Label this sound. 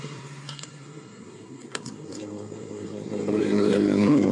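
engine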